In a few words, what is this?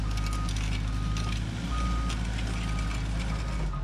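reversing alarm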